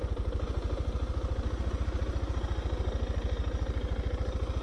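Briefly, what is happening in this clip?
Suzuki DR650's single-cylinder four-stroke engine running steadily as the bike is ridden at low speed, heard from on board.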